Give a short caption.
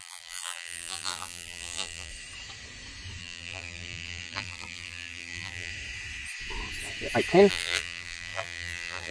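A steady chorus of insects: a constant high-pitched drone.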